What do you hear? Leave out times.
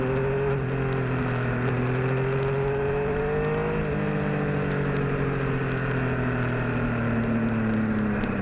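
A motor vehicle's engine running while under way, its pitch climbing and dropping back again and again as it speeds up and slows.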